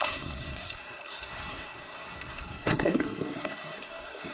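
Water and wind noise around a fishing kayak, with one sudden loud thump about three seconds in that trails off over half a second.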